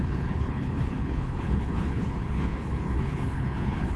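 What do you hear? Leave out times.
Freight train of gondola cars rolling past close by: a steady rumble of steel wheels on the rails.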